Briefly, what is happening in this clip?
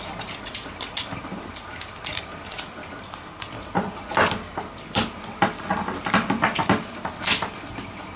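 Plastic K'nex rods and connectors snapping and clicking together as they are put together by hand: irregular sharp clicks, a few much louder than the rest, with soft plastic rattling and rubbing between them.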